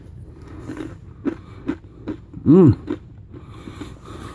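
A person chewing a mouthful of dry-roasted nuts, raisins and candy-coated chocolate discs, with a few short sharp cracks as the nuts are bitten. Near the middle comes a short hummed "mmm" that rises and falls, the loudest sound here.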